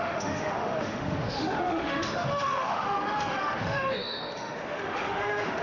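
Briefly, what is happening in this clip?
Basketball bouncing on a hardwood court amid the steady chatter of a crowd of spectators in a large gymnasium.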